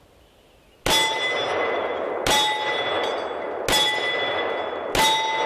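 Four shots from a stainless Desert Eagle .50 Action Express pistol with an integrated muzzle brake, the first about a second in and the rest about a second and a half apart. Each shot is followed by the long ringing of struck steel plate targets.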